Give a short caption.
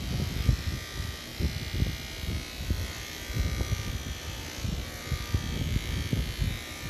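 Electric hair clippers buzzing steadily as they shave hair close on the side of a head, with low knocks and bumps underneath.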